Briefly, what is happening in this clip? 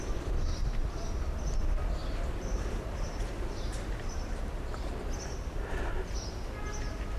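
Footsteps on stone paving with a steady low wind rumble on the microphone, and small birds chirping high and repeatedly over it.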